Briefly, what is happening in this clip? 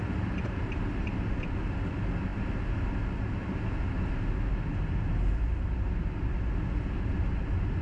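Car driving at speed on an expressway: steady tyre and engine rumble heard from inside the cabin.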